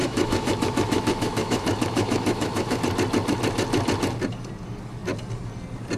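Brother Innovis 990D embroidery machine stitching a design, its needle running at a steady rapid rate of about eight stitches a second with a steady hum, then stopping about four and a half seconds in, followed by a couple of soft clicks.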